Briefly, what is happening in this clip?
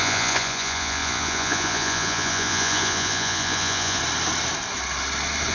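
Caterpillar D5M crawler dozer's diesel engine working steadily under load while it pushes into dead trees, with clattering tracks and crackling brush.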